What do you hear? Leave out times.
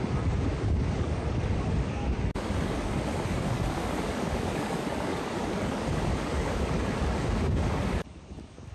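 Ocean surf washing over rocks and sand, with wind rumbling on the microphone in gusts.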